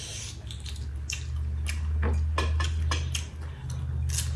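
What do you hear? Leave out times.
Close-miked eating sounds: chewing, and fingers mixing rice and curry on a plate, a string of small wet clicks and smacks. A steady low hum runs underneath.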